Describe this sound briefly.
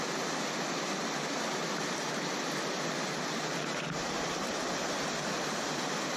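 Mountain stream rushing over rocks close by, a steady, even rush of water.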